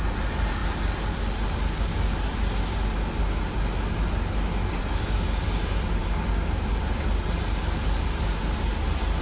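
Scania OmniExpress coach standing with its engine idling while the air suspension raises the body back to normal ride height after kneeling: a steady low engine hum with an even hiss over it.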